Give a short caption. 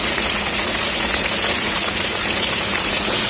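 Hot oil sizzling and crackling steadily around flour-breaded cube steaks frying in a cast iron skillet.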